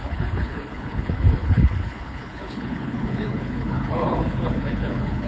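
Fire van's engine idling with a steady low rumble, with two short knocks about a second and a half and one and a half seconds in, and faint voices in the background near the end.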